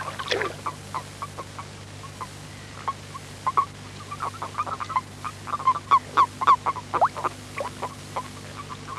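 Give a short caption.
Common toads in a spawning-pond breeding chorus: quick runs of short, soft croaks from several males, coming in bursts that overlap. A steady low electrical hum runs underneath.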